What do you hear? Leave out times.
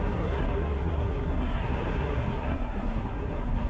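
Steady low rumble of tyres and engine inside a car cruising at about 70 km/h, picked up by a dash cam's microphone.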